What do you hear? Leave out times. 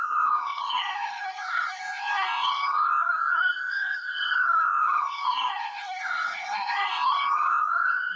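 MAN fire engine's siren sounding a slow wail.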